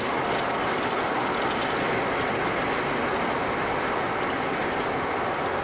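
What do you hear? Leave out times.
2006 Toyota Tundra's 4.7-litre V8 heard from inside the cab on the road.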